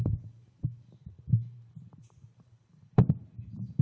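Microphone handling noise: a desk microphone on its stand being gripped and moved, giving a series of low thumps and knocks, the loudest about three seconds in.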